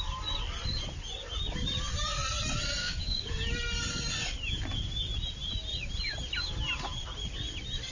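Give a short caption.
Chickens clucking and calling.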